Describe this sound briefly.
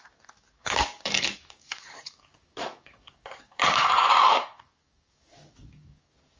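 Hands unpacking a small cardboard box of brow styling soap: scattered sharp clicks and tearing and rustling of the packaging.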